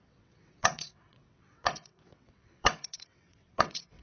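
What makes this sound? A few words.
hammer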